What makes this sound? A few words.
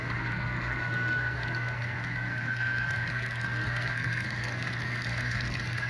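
model train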